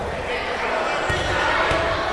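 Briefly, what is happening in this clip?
A basketball bouncing on a hardwood gym floor, about four bounces.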